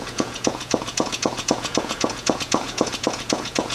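Pistol-grip hand vacuum pump being squeezed over and over, a sharp click about four times a second, pulling vacuum on a distributor's vacuum advance canister to test that it moves the breaker plate and holds vacuum.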